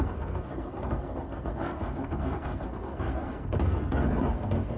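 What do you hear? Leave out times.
Chalk writing on a chalkboard: a run of short scratching strokes, with a few sharper taps.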